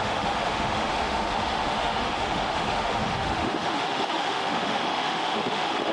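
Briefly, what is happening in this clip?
Diesel engine of a Peterbilt heavy wrecker idling close by, a steady low throb.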